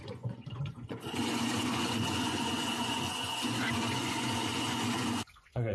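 Kitchen tap turned on about half a second in, running in a steady stream into a stainless steel sink as a fencing mask is rinsed under it, then shut off abruptly near the end.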